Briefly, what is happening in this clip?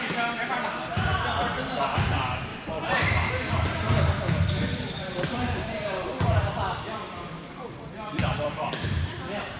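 Balls being struck and bouncing on a hardwood gym floor, irregular thuds echoing in a large hall, over indistinct chatter of players.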